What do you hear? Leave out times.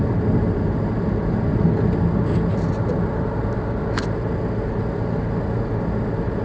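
Steady engine and road noise of a moving car, heard from inside the cabin through a dashboard camera's microphone.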